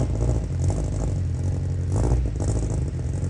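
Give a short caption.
Heavily modified Subaru WRX STI's turbocharged flat-four engine, which has a blown head gasket.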